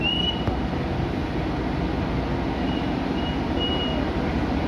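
CC 300 diesel locomotive running with a steady low rumble as it creeps slowly forward. A short high beep sounds near the start, and three more come between about three and four seconds in.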